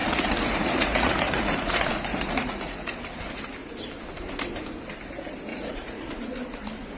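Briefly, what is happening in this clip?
A flock of domestic tumbler pigeons cooing in a continuous low murmur, with frequent sharp wing claps and flapping.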